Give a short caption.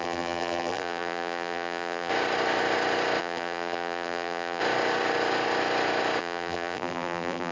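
Steady hum of idling vehicle engines that changes abruptly a few times.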